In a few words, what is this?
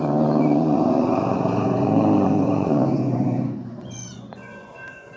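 train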